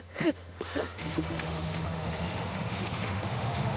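Water from a garden hose running steadily into a metal pan, starting about a second in.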